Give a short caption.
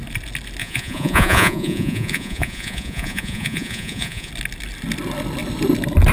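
Underwater sound of a scuba diver breathing through a regulator.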